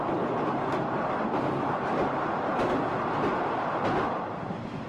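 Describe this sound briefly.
KiHa 40 diesel railcar's original DMF15HSA engine and running gear, heard from on board: a loud engine drone with wheels clicking over rail joints.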